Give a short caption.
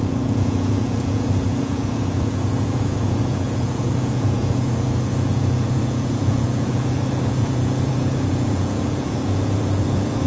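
Interior of a 1980 Ford Fiesta with the 1300cc engine cruising at constant motorway speed: a steady low engine drone mixed with road and wind noise in the cabin.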